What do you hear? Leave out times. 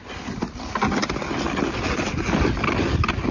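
Snow pusher being shoved through fresh snow on a platform, with scraping and crunching strokes and footsteps in snow.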